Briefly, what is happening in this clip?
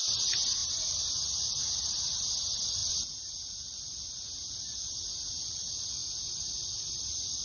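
Steady, high-pitched insect chorus, its level stepping up and down abruptly several times.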